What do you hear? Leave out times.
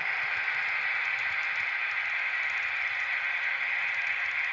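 H0-scale model freight trains running on the layout: a steady whirring of locomotive motors and metal wheels on the track, with light clicking over rail joints.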